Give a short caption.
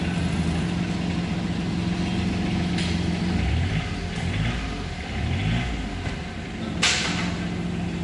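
Daihatsu Charade three-cylinder diesel engine idling steadily.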